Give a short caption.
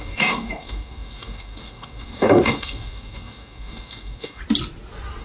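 Metal spoon clinking and scraping against a ceramic bowl of thick curry in short, scattered taps.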